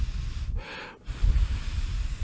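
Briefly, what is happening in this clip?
Breath blown in long puffs onto a Rode NTG5 shotgun microphone fitted with its furry windscreen, heard as a low wind rumble, with a quick inhale between puffs.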